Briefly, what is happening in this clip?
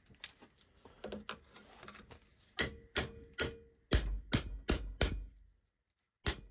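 Sharp metal taps on screwdrivers wedged behind the clutch front plate of a Denso 7SB16C car AC compressor, driving them in to pry the plate off its shaft. The taps come in three quick runs of several strikes each, with scattered single taps between.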